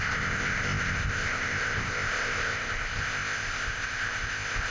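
Wind rushing hard over a camera mounted on the outside of a Mustang at highway speed, with the car's engine running at a steady pitch underneath.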